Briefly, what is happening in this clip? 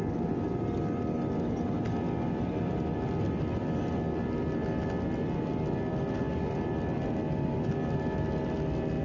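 Jet airliner's turbofan engines running steadily, heard from inside the cabin while the aircraft rolls along the runway: a deep rumbling noise with steady whining tones above it.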